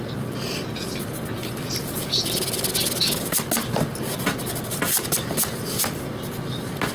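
Hand rubbing and sweeping across the paper of a spiral sketchpad, followed in the second half by a run of about eight sharp taps and clicks.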